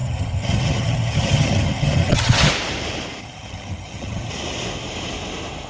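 Ground fountain firework spraying sparks with a steady hiss, and one sharp, loud bang about two seconds in.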